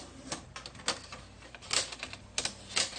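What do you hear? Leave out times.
Blue shipping tape being peeled off a printer's plastic casing and trays: a run of short rips and clicks at irregular intervals.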